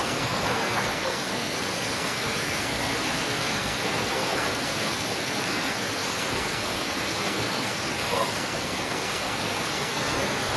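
Heavy rain falling steadily on corrugated metal roofing and foliage, with runoff pouring off a roof edge: a constant, even hiss.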